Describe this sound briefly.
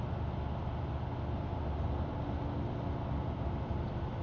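Interior sound of a Mercedes-Benz Citaro C2 LE bus driving, heard from a rear seat: its diesel engine and ZF EcoLife automatic drivetrain running steadily, with tyre and road noise.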